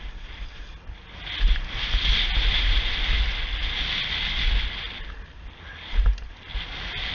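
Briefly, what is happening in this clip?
Wind rushing over the mountain-bike camera's microphone at speed, with tyres rumbling over loose gravel and dirt. It swells and eases in several long waves, with a few sharp knocks from bumps.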